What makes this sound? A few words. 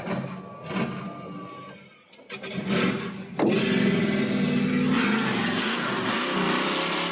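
engine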